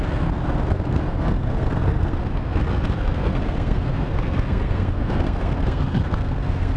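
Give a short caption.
Wind rushing over the microphone at motorway speed, over the steady drone of a Royal Enfield Himalayan 411's single-cylinder engine and tyre noise from the road.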